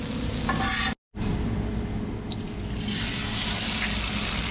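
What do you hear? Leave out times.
Food sizzling on a propane flat-top griddle: shredded hash browns frying while a metal spatula scrapes and turns them a few times.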